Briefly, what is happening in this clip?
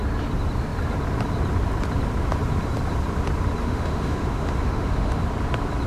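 Steady low rumble with a faint steady hum above it and a few soft clicks scattered through.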